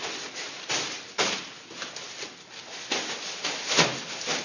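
Pop-up play tent being twisted and folded down: nylon fabric rustling and swishing, with a few sharper flaps and knocks from its flexible steel-loop frame.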